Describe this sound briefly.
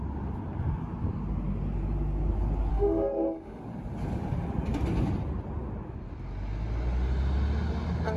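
Semi-trucks passing at speed, with a heavy rumble of engines and tyres and blasts of truck air horns.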